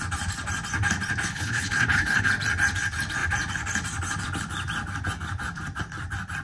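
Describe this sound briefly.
Wicked Edge sharpening stone on its guide rod stroked back and forth along a recurve pocketknife's steel edge: a steady rapid scraping.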